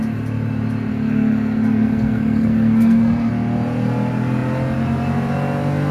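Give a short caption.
BMW E30 325i's M50B25 2.5-litre straight-six pulling hard, heard from inside the cabin.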